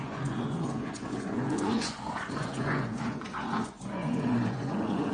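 Several pugs growling low and steadily while chewing on one stuffed toy together, with small clicks and brief higher noises from the chewing.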